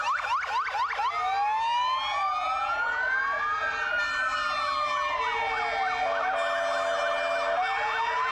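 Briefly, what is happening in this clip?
Several fire-engine sirens sounding together as a column of fire trucks passes.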